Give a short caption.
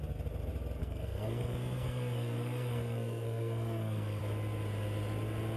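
Snowmobile engine running under throttle as the sled is ridden along a snow trail.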